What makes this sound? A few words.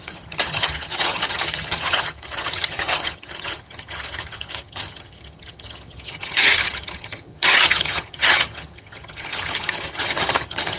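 plastic bag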